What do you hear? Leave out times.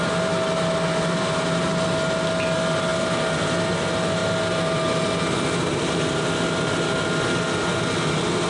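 Crankshaft grinding machine running, its wheel grinding a main bearing journal of a crankshaft under a flood of coolant.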